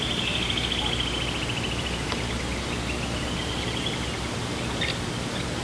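A bird singing faintly: two rapid trilled phrases, the first sliding slightly down and the second rising, with a couple of sharp ticks, over a low steady hum.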